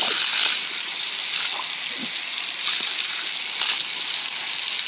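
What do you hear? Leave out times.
Water jetting from a garden hose and splashing on concrete: a steady hiss broken by many small irregular splashes as a dog bites and laps at the stream.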